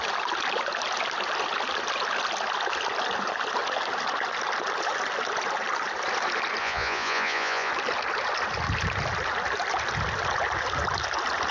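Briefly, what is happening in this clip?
A thin stream of water pouring from a small tube, splashing steadily onto plastic toy animals and into a shallow puddle on sand, with irregular low rumbles now and then.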